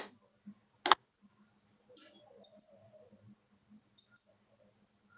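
Two sharp clicks of a computer mouse button, about a second apart, over a faint steady low hum; otherwise near silence.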